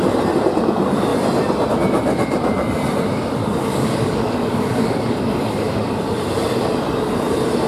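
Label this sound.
train horn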